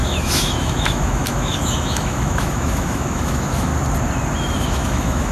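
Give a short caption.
Insects singing outdoors.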